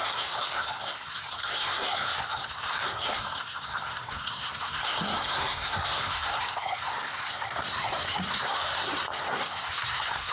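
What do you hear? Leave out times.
Running water trickling and splashing steadily, with a few sharper splashes.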